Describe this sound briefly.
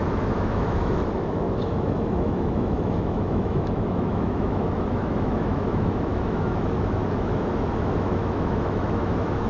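Boat's outboard motor running steadily: a constant drone with a faint, even hum under a rush of noise.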